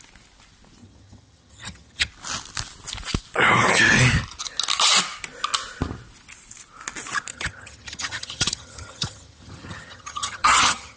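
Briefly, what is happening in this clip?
Sticky tape being pulled off the roll in irregular rips.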